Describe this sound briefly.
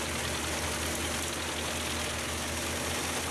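Pezzolato PTH 900 M drum wood chipper, powered by its IVECO C87 diesel engine, running steadily at working speed while chipping branches. The result is an unchanging engine drone under the rushing noise of the drum and the chips being blown out of the discharge spout.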